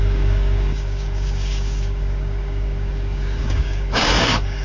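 A steady low machine hum with a faint regular pulsing and a constant mid-pitched tone. About four seconds in comes a loud, half-second burst of rushing noise.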